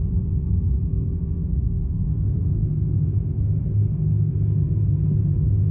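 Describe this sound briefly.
Cabin noise of an Airbus A350-1000 taxiing.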